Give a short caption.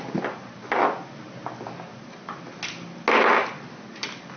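Scattered hard knocks and clicks on a wooden floor, as a Pembroke Welsh corgi puppy noses and pushes her dried hoof chew about.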